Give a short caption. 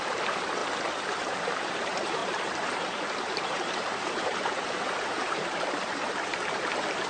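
Steady, even rush of running water like a flowing stream, laid as a masking layer over sped-up subliminal audio.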